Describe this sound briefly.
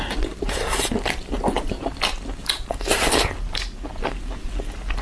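Close-miked biting and chewing of a large spiced pork chop: irregular wet clicks and short bursts of mouth and meat noise, over a steady low hum.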